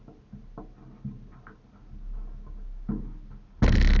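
Handling noises on a model aircraft's fuselage and canopy: scattered light clicks and knocks, then a loud scraping rustle near the end. The engine is not running.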